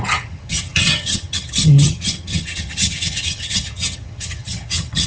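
Silicone spatula scraping around the sides of a stainless-steel mixing bowl and along the wire whisk in quick, repeated strokes, clearing off batter and stuck flour.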